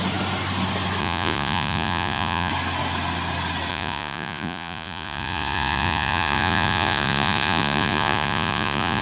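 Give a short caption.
Caterpillar D6R XL crawler bulldozer's diesel engine working.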